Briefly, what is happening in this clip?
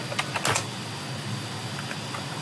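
Computer keyboard being typed on.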